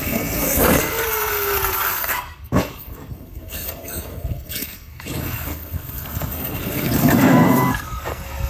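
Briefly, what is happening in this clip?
Arrma Kraton EXB 1/5-scale RC monster truck's electric brushless motor whining up and down as it accelerates and slows over grass and dirt, with tires tearing at the ground. A few sharp thumps come through.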